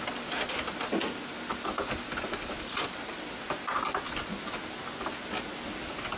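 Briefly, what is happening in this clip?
Scattered light clicks and taps of copper wires and a screwdriver being worked at the terminals of a breaker panel.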